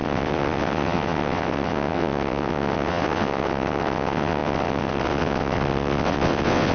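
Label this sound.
ocean waves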